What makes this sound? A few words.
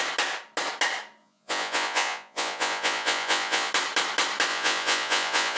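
hammer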